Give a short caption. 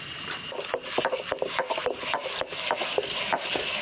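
Soaked jowar grains being dropped by hand into a stone wet grinder, with a few scattered clicks.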